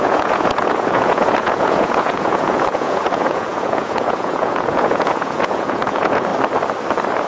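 Steady rush of wind and road noise on a moving camera's microphone during a ride, with frequent small knocks and rattles.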